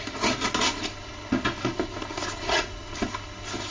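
Cardboard shipping box being handled and cut open with a box cutter: a string of short, irregular scrapes and rubs of blade and hands on cardboard and tape.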